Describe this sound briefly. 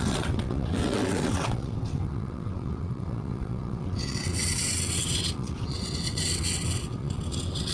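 Large steel scissors cutting a sole shape out of a thin black rubber sheet.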